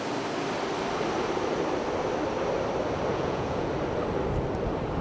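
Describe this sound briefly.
Twin-engine jet airliner on landing approach passing low overhead, gear down.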